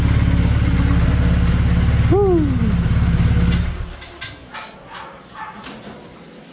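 BMW R1250GS boxer-twin engine idling steadily, then switched off about three and a half seconds in. A dog barks once partway through, and a few faint clicks follow once the engine has stopped.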